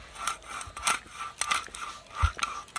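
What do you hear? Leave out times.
A large aar catfish being sawn back and forth against the curved iron blade of a bonti. The blade works through tough bone.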